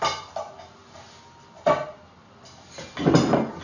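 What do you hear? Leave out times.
A large gull's beak pecking and knocking at a ceramic plate.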